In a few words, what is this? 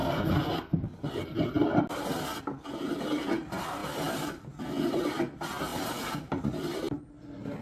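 hand plane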